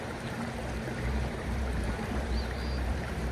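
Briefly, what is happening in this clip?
Creek water rushing steadily over a rippled, fast-flowing stretch.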